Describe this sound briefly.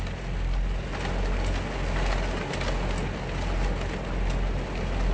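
A semi-truck's diesel engine idling, a steady low hum heard inside the cab, with rain falling on the cab and windshield.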